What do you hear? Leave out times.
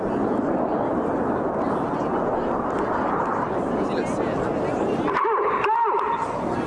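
Red Arrows BAE Hawk T1 jets passing in a display, their Adour turbofan engines making a steady jet noise.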